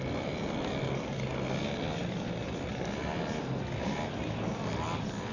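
Radio-controlled aerobatic model airplane's engine and propeller running steadily, the pitch wavering up and down with the throttle.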